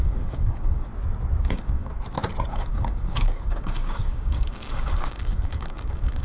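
Cardboard box and plastic packaging being opened and handled: irregular crinkling, rustling and scattered sharp clicks.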